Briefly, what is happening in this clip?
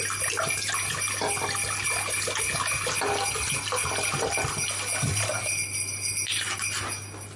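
Red wine pouring from a 750 ml glass bottle into the empty ceramic crock of a slow cooker.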